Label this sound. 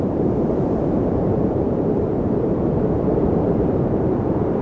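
wind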